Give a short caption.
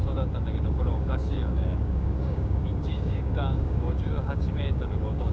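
Airliner cabin noise: a steady low rumble from the plane's engines and air system, with voices talking in the background.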